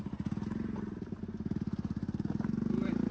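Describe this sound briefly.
Motorcycle engine running steadily under way on a rough dirt track, carrying two riders.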